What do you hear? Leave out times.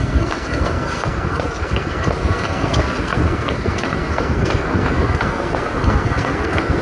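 Bare feet slapping quickly on asphalt as two runners sprint, the footfalls coming as rapid uneven taps over a steady low rumble of wind on the microphone.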